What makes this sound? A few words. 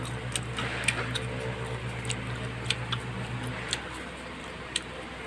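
hum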